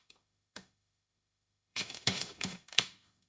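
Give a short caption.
Adhesive vinyl contact paper being handled and pressed down, crackling and clicking: a few single clicks.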